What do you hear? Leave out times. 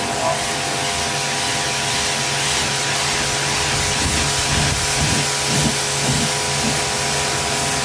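Pressure washer running: a steady machine hum under the loud hiss of the water jet rinsing a car's bodywork.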